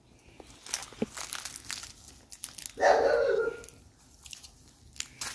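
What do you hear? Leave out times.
Footsteps crunching through dry leaves and grass in short irregular crackles.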